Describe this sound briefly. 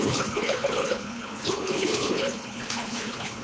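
Water running from a tap into a sink, with hands splashing it onto the face to rinse off a face mask.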